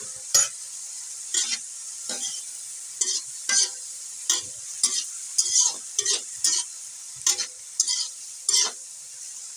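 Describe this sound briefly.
Metal spatula scraping and stirring string beans in a wok over a steady frying sizzle.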